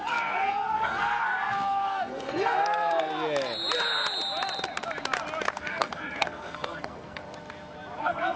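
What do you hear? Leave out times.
Voices of players and spectators at an American football game calling and shouting across the field.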